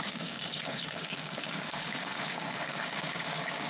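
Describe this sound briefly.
Flour-dredged snapper frying in a pot of hot oil: a steady sizzle thick with small pops and crackles.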